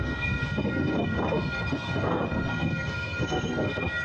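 Level crossing warning alarm sounding as a steady, high, multi-tone ring, over the rumble and rattle of a passing train.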